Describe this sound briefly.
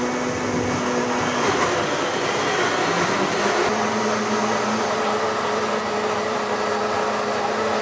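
Two Blendtec blenders, a Designer Series and a Classic Series, running at high speed and liquefying whole greens and fruit into juice.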